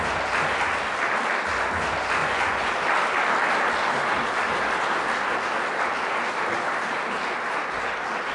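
Audience applauding in a hall, a steady dense clapping that slowly dies down toward the end.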